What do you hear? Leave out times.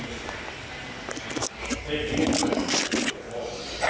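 Workshop clatter: scattered clinks and knocks of metal tools and parts.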